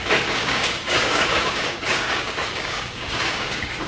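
Fabric rustling in uneven bursts as a knit sweater is pulled and tugged onto a small dog.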